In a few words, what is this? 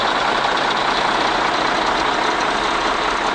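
engine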